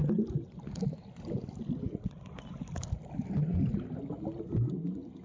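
Pool water heard through a submerged camera microphone: muffled gurgling and sloshing, dull and low in pitch, swelling and fading unevenly.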